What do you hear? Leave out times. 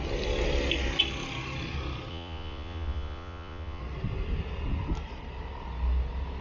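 Steady low rumble of city road traffic.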